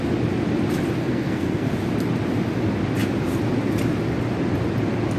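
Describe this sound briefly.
Steady low roar of ocean surf reverberating among coastal rocks, even and unbroken, with a few faint clicks over it.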